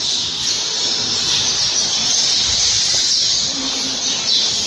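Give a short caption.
Outdoor ambience: birds chirping over a steady high-pitched hiss.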